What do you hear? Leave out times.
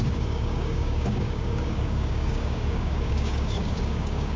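Fire engine's diesel engine idling steadily.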